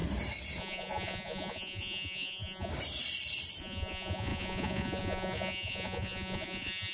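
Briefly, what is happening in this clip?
Freight train of covered hopper cars rolling past close by, steel wheels running over the rails.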